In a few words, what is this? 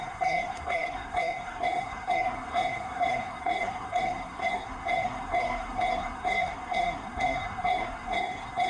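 level crossing bell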